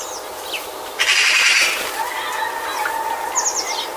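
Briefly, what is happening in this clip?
Wild birds calling.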